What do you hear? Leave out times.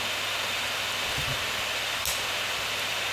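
Steady background hiss with three short computer mouse clicks.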